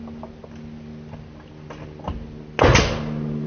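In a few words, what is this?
nail gun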